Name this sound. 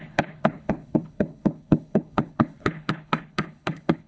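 knocking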